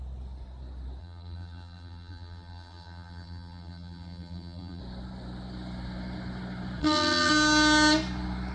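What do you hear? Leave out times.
Cargo truck climbing a hairpin bend, its engine running and growing louder as it approaches.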